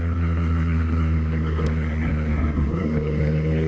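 Triumph Street Triple 765's inline three-cylinder engine running under way at highway speed, heard from the rider's seat over a steady low rumble. About three seconds in, its note shifts to a clearer, higher hum.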